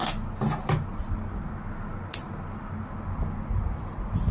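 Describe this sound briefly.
Hands handling and rubbing a puffy crocheted yarn flower, with a few sharp clicks.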